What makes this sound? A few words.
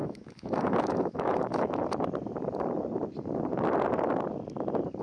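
wind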